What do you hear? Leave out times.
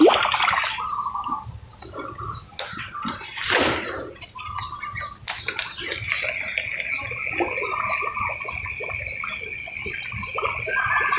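Spinning reel being wound to retrieve a lure, with soft rapid ticking, under a steady high chirring in the background.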